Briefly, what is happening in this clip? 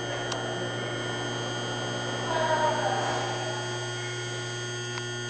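Steady electrical hum of a Seoul Subway Line 9 train car standing at a station with its doors open, several fixed tones over a low drone, with faint voices now and then.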